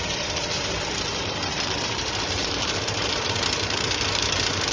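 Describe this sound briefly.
Air bubble film production machine running: a steady mechanical whir of motors, rollers and chain drives over a low hum.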